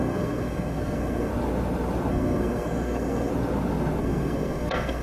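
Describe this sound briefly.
Steady hum and water noise from an aquarium circulation pump driving a current through the tank.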